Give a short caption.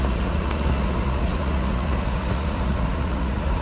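Road traffic.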